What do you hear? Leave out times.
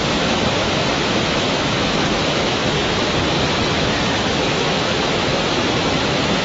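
Waterfall water rushing in a steady noise. It fades in after a brief cut.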